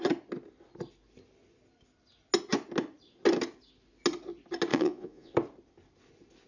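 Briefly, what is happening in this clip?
A wrench clicking and clinking on battery terminal bolts and cable lugs as the cables are tightened down.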